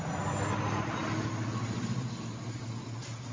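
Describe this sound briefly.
Indian Railways diesel locomotive passing.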